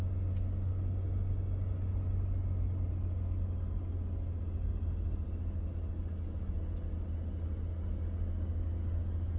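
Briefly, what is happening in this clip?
A steady low rumble, with a faint hum laid over it, running evenly and without a break.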